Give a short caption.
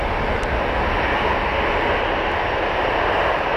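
Boeing 757 jet engines at takeoff thrust during the takeoff roll.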